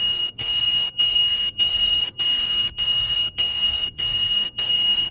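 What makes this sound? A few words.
alarm buzzer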